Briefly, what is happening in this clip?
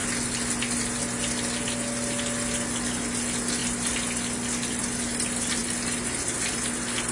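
Water spraying and splashing down onto the wet clothes inside a Brastemp Vantage top-load washer as it wets the load, a steady hiss with a low hum from the machine under it.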